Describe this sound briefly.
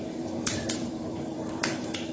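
Mustard seeds crackling in hot oil for a tadka.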